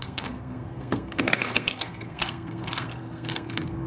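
Plastic magnetic building tiles clicking and clacking against each other and the hard floor as a toddler handles them, in irregular clusters of sharp clicks.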